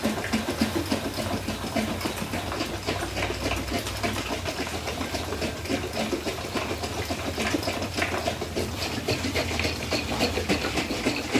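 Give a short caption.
Honey-and-water mead must sloshing and foaming inside a gallon glass carboy as it is shaken to dissolve the honey: a faint, continuous patter of small splashes and crackles.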